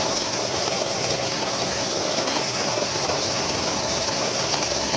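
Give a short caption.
Piper Cherokee Arrow's single piston engine and propeller running steadily in flight, heard from inside the cabin as an even drone with a hiss on top.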